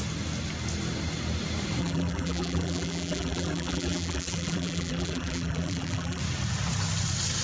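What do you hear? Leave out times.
A steady low engine hum, with a few brief crackles of a plastic bag being pulled about.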